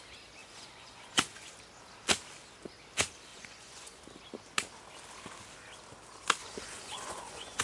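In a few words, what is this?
knocking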